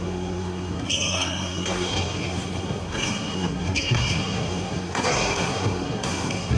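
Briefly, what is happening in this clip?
Badminton rally.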